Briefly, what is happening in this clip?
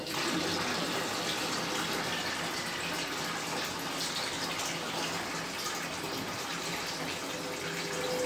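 Synix 7 kg front-loading washing machine draining rinse water: the drain pump hums while water pours from the drain hose and splashes into a plastic bucket.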